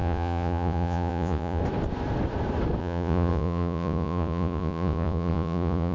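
Vision Marine Bruce 22 boat with its 180 hp E-Motion electric outboard running flat out: a loud, steady rush of wind on the microphone and spraying water. Over it sits a thin, steady whine from the electric drive that steps up in pitch about three seconds in.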